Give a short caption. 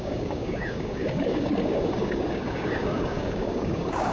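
Shallow seawater lapping and sloshing close to the microphone, a steady watery wash at an even level.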